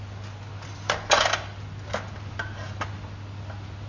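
Metal clatter as the finned cylinder block of a Suzuki Satria FU engine is worked off its studs over a steel basin. A cluster of clanks comes about a second in, followed by a few lighter single knocks.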